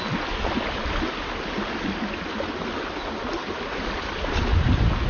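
River water rushing steadily, an even hiss. Near the end a low rumble joins it.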